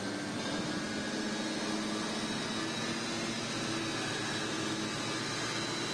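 Truck-mounted vacuum pump of a steel vacuum tanker running steadily in discharge mode, a loud even rush of air with a high steady whine. A lower engine-like hum runs under it.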